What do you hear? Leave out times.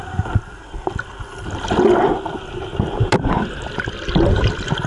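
Underwater sound picked up by a diver's camera: water gurgling and rushing, with irregular thumps and swishes of movement through the water, over a faint steady hum.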